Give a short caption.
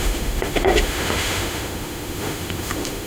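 A Samoyed biting into and chewing raw parsnip, close to the microphone: irregular crisp crunches.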